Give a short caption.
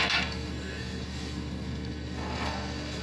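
Tow truck (wrecker) engine idling steadily.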